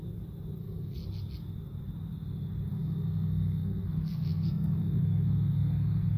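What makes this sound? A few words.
outdoor ambience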